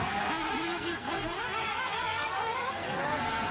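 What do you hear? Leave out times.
Several 1/8-scale nitro RC buggies and truggies running at once, their small high-pitched engines revving up and easing off over and over, overlapping, as they brake and accelerate around the track.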